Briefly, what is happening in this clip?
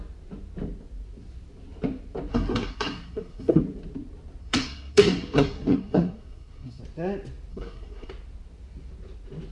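Irregular knocks and clunks of a plastic coolant reservoir being pushed and worked down into its place in a car's engine bay, over a steady low hum.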